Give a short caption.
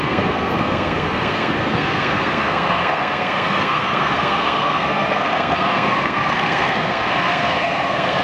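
AV-8B Harrier II jump jet's Pegasus turbofan running loud and steady on vectored thrust as the jet hovers and flies slowly, a continuous jet noise that swells slightly now and then.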